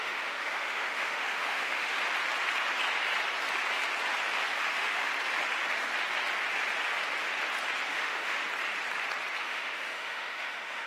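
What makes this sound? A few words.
applause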